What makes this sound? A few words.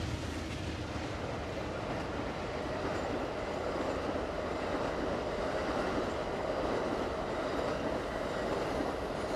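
passenger train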